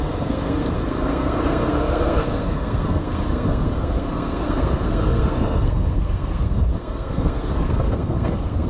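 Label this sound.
motorcycle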